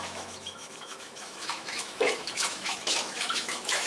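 Dishes washed by hand at a sink: a sponge scrubbing a ceramic bowl under a running tap, with water splashing and a few short knocks of crockery.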